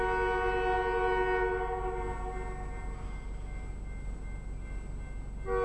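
Locomotive air horn sounding a chord of several notes for the grade crossing: one long blast of about three seconds, then a second long blast starting near the end.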